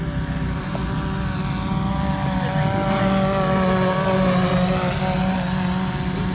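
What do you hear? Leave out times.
Small quadcopter drone hovering close by.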